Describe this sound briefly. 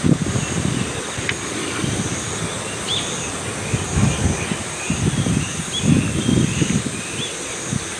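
Outdoor field ambience: insects chirping steadily in a high pitch, with faint scattered bird notes and a low, uneven rumble.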